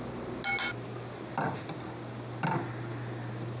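A spatula knocking three times against a mixing bowl while stirring dry ingredients, the first knock with a brief ringing clink, over a steady low hum.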